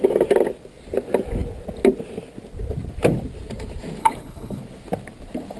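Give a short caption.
Irregular knocks, clicks and rustles in a canoe as fishing gear and a plastic box are handled, with the odd bump against the hull.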